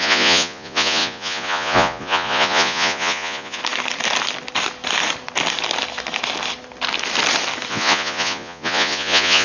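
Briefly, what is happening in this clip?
Newspaper crinkling and rustling in irregular bursts as its sides are folded over and pressed flat by hand.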